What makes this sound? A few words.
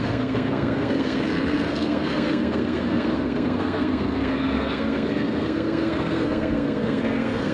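race truck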